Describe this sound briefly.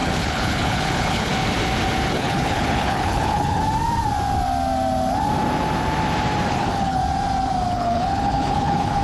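Brushless motors and propellers of an iFlight Nazgul Evoque F5 5-inch FPV quadcopter whining in flight over a rush of air, the pitch wavering with throttle.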